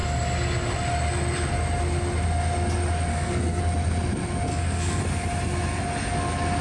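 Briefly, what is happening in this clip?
Diesel train rolling slowly, heard from a carriage window: a low engine rumble with a steady whine and a regular pulsing tone.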